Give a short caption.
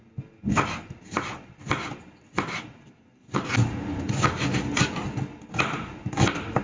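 Kitchen knife cutting milkfish, onion and eggplant on a plastic cutting board. It makes runs of sharp knocks as the blade hits the board.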